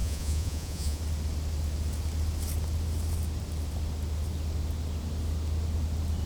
Berlin Wall of Sound, Marienfelde border 080909
Berlin, Germany